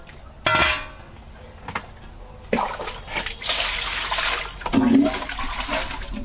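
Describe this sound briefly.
Washing up with water.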